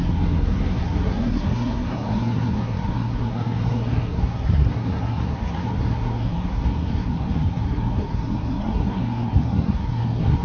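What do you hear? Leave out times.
Small boat outboard motor running steadily at cruising speed.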